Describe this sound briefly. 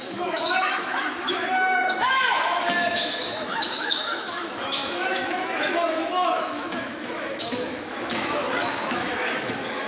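Basketball game in a large, echoing gym: the ball bouncing on a hardwood court among the shouts and chatter of players and spectators.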